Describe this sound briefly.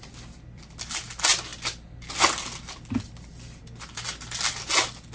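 Foil trading-card pack wrappers crinkling and tearing as they are ripped open and handled by hand, in irregular bursts throughout.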